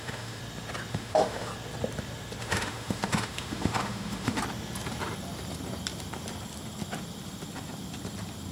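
Hoofbeats of a ridden horse cantering on arena sand, with one sharp, loud knock about one and a half seconds in.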